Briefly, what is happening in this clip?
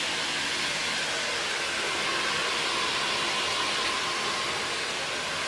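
Handheld hair dryer running, a loud steady rush of blown air and motor noise, as it blow-dries hair close to the microphone.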